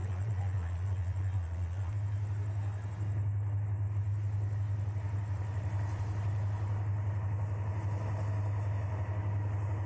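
EMD GT18LA-2 diesel locomotive approaching at speed: a loud, steady low drone of its diesel engine. Near the end, as the locomotive draws level, the sound changes and wheels clattering over rail joints begin.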